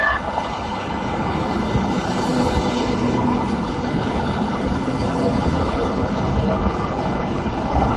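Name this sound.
light-rail train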